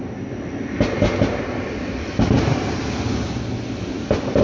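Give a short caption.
Fireworks going off.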